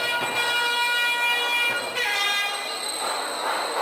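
Nadaswaram, the South Indian double-reed temple wind instrument, playing long held, horn-like notes, moving to a new note a little over one and a half seconds in.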